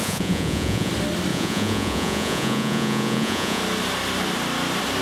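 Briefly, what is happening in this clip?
GM LT1 V8 running under load on an engine dyno through open long-tube headers.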